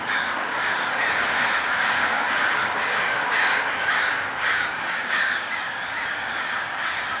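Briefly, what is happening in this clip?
A large flock of crows cawing, many birds calling over one another in a steady, unbroken din.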